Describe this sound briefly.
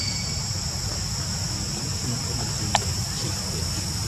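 A steady, high-pitched insect chorus, with a low rumble underneath.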